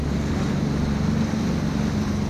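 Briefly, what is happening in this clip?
Sea-Doo Fish Pro 170 jet ski's engine running steadily under way at sea, with wind and rushing water over it.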